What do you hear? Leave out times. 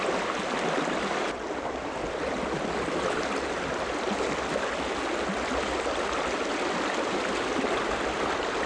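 Shallow stream running over a rocky riffle: a steady rush of water.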